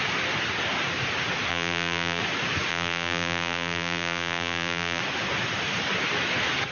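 Chinma Falls, a large waterfall, pouring down close by: a loud, steady rush of falling water. About six and a half seconds in it drops suddenly to a quieter rush.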